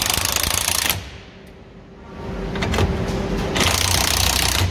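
Cordless impact wrench hammering on a coil-spring compressor bolt through a long extension, in two bursts of about a second each, one at the start and one near the end: the strut's coil spring is being compressed.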